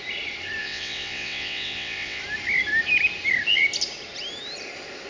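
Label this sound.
bird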